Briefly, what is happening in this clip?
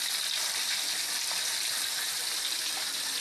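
Whole fish frying in hot oil in an aluminium wok, a steady sizzle with scattered sharp pops of spattering oil.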